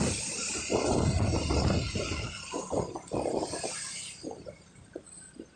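Wind buffeting the microphone and road noise while riding a motorbike, a rushing hiss with uneven low gusts. It dies down about four seconds in, leaving a few fainter thumps.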